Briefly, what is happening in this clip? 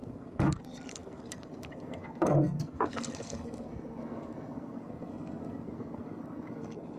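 Handling noise as a freshly caught giant freshwater prawn is taken off the hook and line.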